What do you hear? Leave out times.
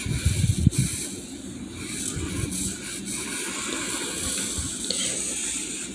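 Sharpie fine-point felt-tip marker gliding across paper while drawing one continuous line: a soft, steady hiss from the tip.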